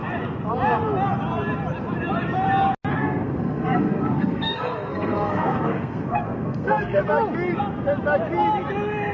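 Overlapping shouts and calls from players and touchline spectators at a football match, with a brief cut-out of all sound about a third of the way in.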